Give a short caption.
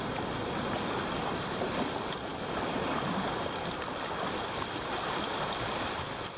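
Fast river water rushing through a riffle and splashing against the bow of a kayak, a steady, loud rush.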